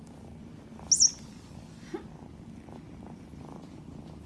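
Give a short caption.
Kitten purring, a steady low rumble.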